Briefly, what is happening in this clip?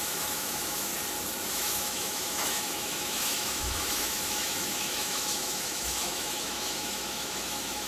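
Steady hiss of Spam and beans cooking in a cast-iron skillet over a propane camp-stove burner, with a few knocks as a spatula stirs the pan.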